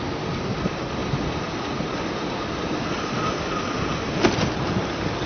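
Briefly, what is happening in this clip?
Steady road and engine noise of a car driving, heard from inside the moving vehicle.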